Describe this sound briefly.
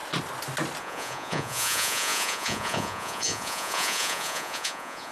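Irregular light knocks and clicks, about nine of them, with brief rustling in between: handling noise as a person moves about inside a backhoe loader's cab.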